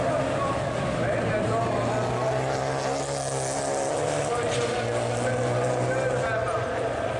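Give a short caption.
Renault Clio race cars' engines running hard at high revs as they lap the rallycross circuit, the pitch rising and falling with gear changes.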